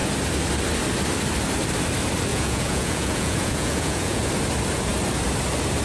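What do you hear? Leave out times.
Steady, loud rush of the Rhine Falls: a huge volume of water pouring over the rocks and churning in the basin below.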